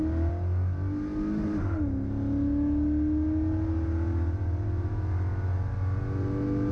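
Car engine accelerating hard, its pitch climbing, dropping sharply at a gear change about one and a half seconds in, then climbing slowly again over a deep rumble.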